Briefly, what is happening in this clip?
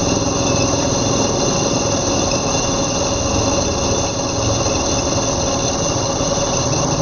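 Metal lathe running steadily with a motorcycle wheel hub spinning in its chuck while a boring tool machines the aluminium-welded bearing seat back to size, the hub's worn, oversized bearing bore having been built up with weld.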